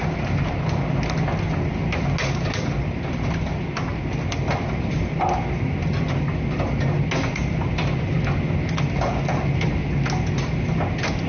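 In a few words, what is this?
hail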